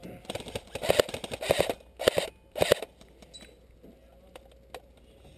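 Airsoft automatic gun firing four short bursts of rapid shots in quick succession, each burst a fast rattle of clicks, then stopping about two and a half seconds in.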